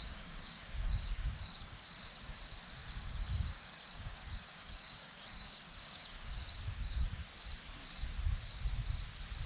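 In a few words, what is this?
cricket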